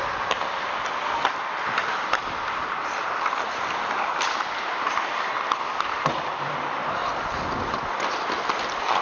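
Ice hockey play: skate blades scraping and gliding on the ice, with sharp clacks of sticks and puck scattered throughout.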